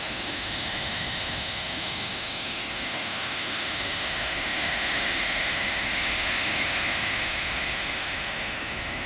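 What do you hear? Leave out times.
LMS Fowler 3F 'Jinty' 0-6-0T tank locomotive blowing off steam at its safety valves: a loud, steady hiss, a sign that the boiler is at full working pressure.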